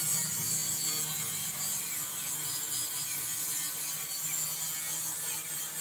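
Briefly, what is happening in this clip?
Steady scraping and rasping of a tool working the steel of a spiral staircase under construction, a continuous hissing metalwork noise without distinct strokes.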